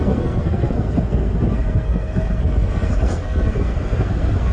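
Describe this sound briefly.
Golf cart driving along a paved cart path: steady running and rumble with a faint whine that drifts slightly up and down in pitch.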